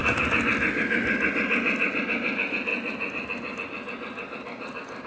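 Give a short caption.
Model train running along the track: a model C&O 2-8-2 steam locomotive and coal hopper cars. The wheel and motor noise is steady, with a fast rhythmic clicking.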